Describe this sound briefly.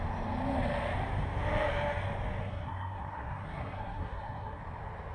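Wind rumbling on the microphone.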